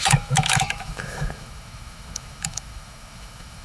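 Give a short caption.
Brocock Ranger XR .22 PCP air rifle with a 0DB moderator.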